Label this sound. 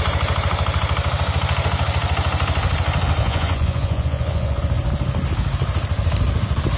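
walk-behind tractor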